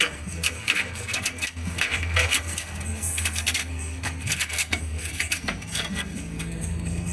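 Steel screwdriver tip scraping and tapping against a car's sheet-metal cab floor, a quick, irregular run of metallic clicks and scrapes.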